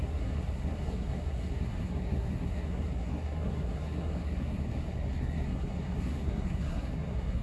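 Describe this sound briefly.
Inside the cabin of a 2006 Scania L94UB bus on the move: its Scania DSC9 six-cylinder diesel runs steadily through a ZF Ecomat automatic gearbox, with road and body noise.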